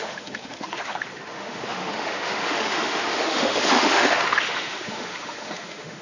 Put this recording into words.
Recorded on a calm morning with Zoom H1 placed on mini tripod as close to the waves as possible.